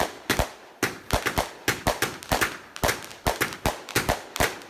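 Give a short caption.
Zeus Quantum 1.4G firework cake firing as a finale barrage.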